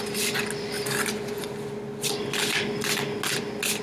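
A deck of tarot cards being shuffled by hand: a string of soft, irregular card clicks, several a second, over a faint steady hum.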